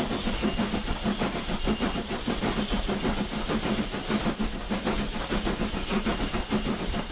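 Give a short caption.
S15 class 4-6-0 steam locomotive No. 506 working hard up a steep gradient: a continuous chuffing exhaust beat mixed with the rumble and clatter of the train on the rails.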